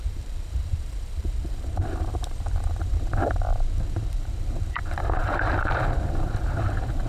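Underwater sound through a GoPro's waterproof housing: a steady low rumble of water movement, with rushing swells of surge about two seconds in, again around three and a half seconds, and longest from about five seconds on, plus scattered faint clicks.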